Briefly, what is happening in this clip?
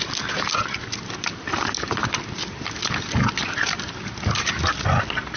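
Two Australian cattle dogs tugging at a stick between them, growling, with many clicks and knocks of the branch and their teeth.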